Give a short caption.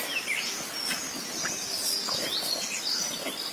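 Two French bulldogs play-fighting, grunting and growling at each other as they wrestle, with short high chirps scattered over it.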